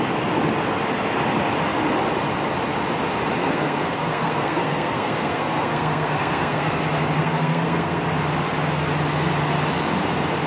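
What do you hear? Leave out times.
Steady jet engine noise of a Boeing 737-800 taxiing at low power, its CFM56 turbofans heard from across the airfield.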